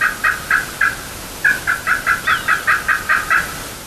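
Turkey yelping, faint: runs of evenly spaced yelps, each note breaking between two pitches, about four a second. One run ends about a second in, and a longer run of about ten yelps follows.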